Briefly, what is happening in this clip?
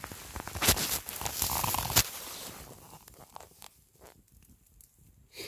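Small twig fire in a folding bushbox stove, crackling and popping.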